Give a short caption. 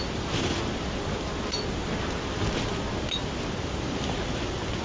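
Scattered sharp clicks and snaps, about a dozen at uneven intervals, over a faint steady insect buzz.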